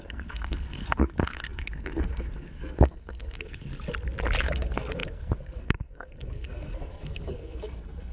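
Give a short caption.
Underwater sound just below a choppy surface: water sloshing and bubbling around the camera housing, with irregular sharp pops and knocks. Many faint high whistles glide up and down over it.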